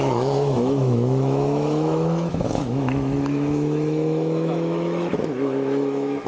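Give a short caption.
Rally car engine at full throttle.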